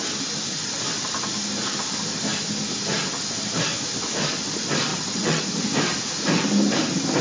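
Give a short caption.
Steam train running, heard from an open carriage window: a steady hiss of steam and rushing air.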